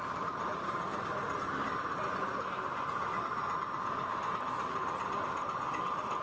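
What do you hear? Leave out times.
Model diesel locomotives running on a model railway layout, giving a steady mid-pitched hum over a background hiss.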